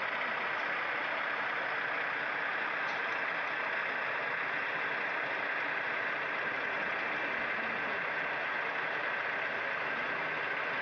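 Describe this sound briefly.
Sound-fitted model diesel locomotives idling: a steady diesel engine sound that does not change, heard over the background noise of the exhibition hall.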